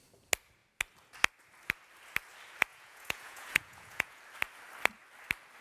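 Footsteps of hard-soled shoes on a hard floor: a sharp, regular tread of about two steps a second that stops near the end.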